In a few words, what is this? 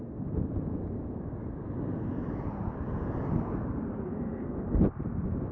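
wind noise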